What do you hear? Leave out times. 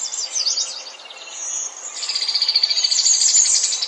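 Small songbirds chirping and trilling in a string of quick, high-pitched phrases with short pauses between them.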